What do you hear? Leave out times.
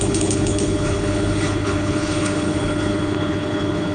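Kone MonoSpace machine-room-less traction lift car travelling up, a steady hum.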